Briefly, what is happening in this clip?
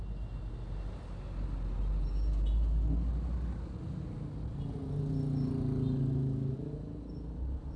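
Motorcycle riding through town traffic: the engine's pitch rises and falls a few times as the bike speeds up and slows, over a heavy low rumble that swells and fades, with surrounding road traffic.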